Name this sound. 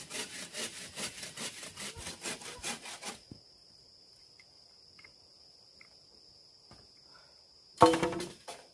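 hand saw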